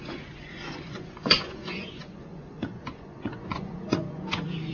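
A telephone being dialled: a quick, uneven run of sharp button clicks.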